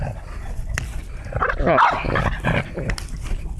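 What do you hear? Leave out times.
Small dog barking at a crab.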